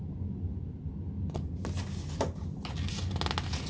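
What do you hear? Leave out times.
Pages of a picture book being turned by hand.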